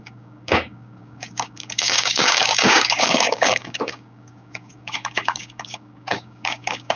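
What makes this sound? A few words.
card pack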